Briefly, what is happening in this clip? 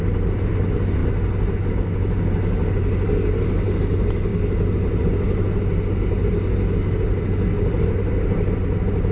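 Class 153 diesel railcar running at speed, heard from inside its rear cab: a steady low rumble of wheels on rail and the underfloor Cummins diesel engine, with a steady hum.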